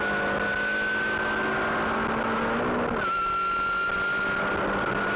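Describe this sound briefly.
Car engine heard from inside the cabin under hard acceleration on a race track, its revs climbing slowly in one long pull.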